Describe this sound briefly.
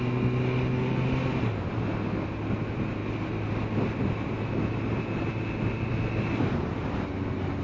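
Motorcycle engine pulling away from a stop. It rises in pitch through the gears.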